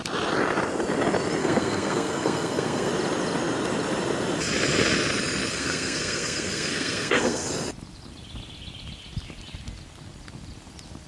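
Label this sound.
campfire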